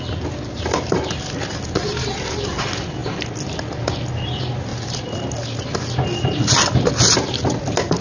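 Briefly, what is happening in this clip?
A person eating rice and curry by hand: chewing, and fingers kneading wet rice on a steel plate.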